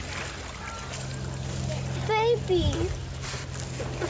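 A brief wavering vocal exclamation a little over two seconds in, over a steady low hum.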